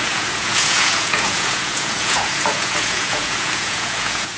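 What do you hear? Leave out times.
Minced meat and chopped onions sizzling in a frying pan while a wooden spoon stirs and scrapes through them, with a few sharp clicks of the spoon against the pan.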